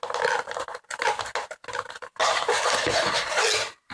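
Cardboard scraping and rubbing as hands work an inner cardboard piece out of a small cardboard box, with a knock at the start and a louder stretch of scraping in the second half.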